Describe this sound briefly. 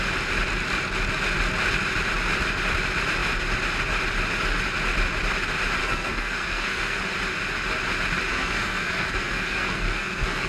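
Riding a motorcycle at steady highway speed: wind rushes over the camera microphone over the bike's engine running evenly.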